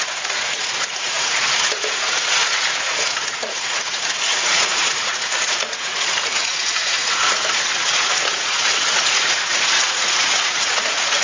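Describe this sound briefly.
Large Lego ball-transport machine (Great Ball Contraption) running: many small plastic balls rolling and clacking through its ramps, chutes and motor-driven Lego mechanisms, a dense, steady clatter of countless small clicks.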